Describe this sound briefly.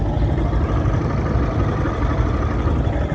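Highway traffic: heavy truck and car engines running at a road junction, a steady low rumble.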